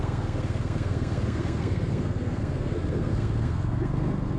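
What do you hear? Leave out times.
Bajaj Boxer 150X motorcycle's single-cylinder four-stroke engine running through a shallow stony river, its revs rising and falling several times, with water rushing around the bike.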